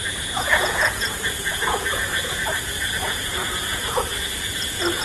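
Frogs calling in short, scattered croaks over a steady high-pitched drone.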